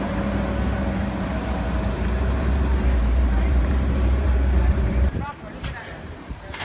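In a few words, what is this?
engine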